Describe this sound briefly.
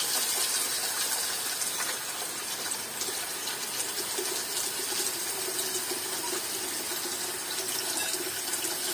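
Water from an outdoor tap running into a metal pot as it fills.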